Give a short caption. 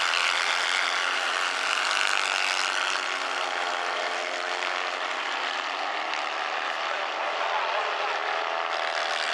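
Engines of several small off-road racing buggies revving hard around a dirt track, their pitch rising and falling as they accelerate and shift.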